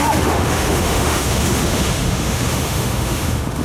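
A sled sliding over crusted snow, a steady scraping hiss that slowly fades as the sled moves away.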